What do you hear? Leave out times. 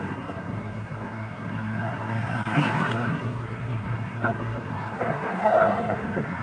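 Steady low hum of a car heard from inside its cabin, with faint voices now and then.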